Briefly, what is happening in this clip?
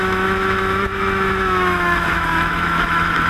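Onboard sound of a 750 superbike engine at racing speed.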